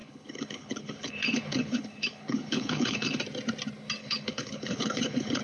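Wire whisk stirring a dry mix of cocoa powder, caster sugar and flour in a glass bowl: quick, irregular scratching and light ticks of the wires in the bowl.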